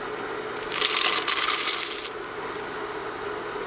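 Raw peanuts poured from a metal measuring cup into a stainless steel pan, rattling and clattering onto the metal for about a second, followed by a few scattered ticks as the last nuts settle.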